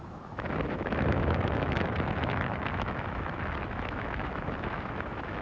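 Wind rushing over the phone's microphone: a rough noise that starts suddenly about half a second in and keeps going.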